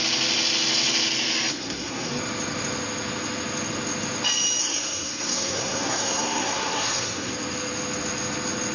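Bandsaw running and cutting through wood, the bright cutting hiss dropping away about one and a half seconds in as the blade runs free. About halfway through comes a short metallic ping, the blade striking a tack or nail buried in the wood.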